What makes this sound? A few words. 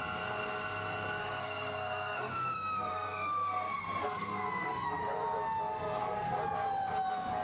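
siren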